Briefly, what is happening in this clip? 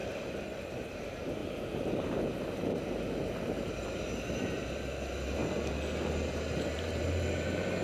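Wind buffeting the microphone of a moving camera, with road rumble and occasional short knocks and rattles.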